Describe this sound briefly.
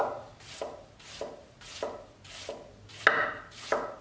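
A hammered (tsuchime) Japanese gyuto chef's knife slicing red cabbage into shreds on an end-grain wooden cutting board.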